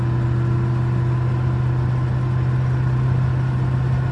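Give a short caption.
Steady low drone of a heavily loaded squarebody Chevy K30 pickup cruising on the highway, heard inside the cab: engine and road noise together.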